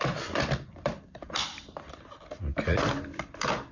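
Hard plastic pieces of a Hot Wheels Monster Trucks Arena Smashers playset clicking and knocking together as they are fitted into place: about six sharp, separate clicks over a few seconds.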